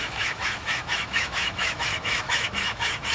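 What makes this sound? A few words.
chain saw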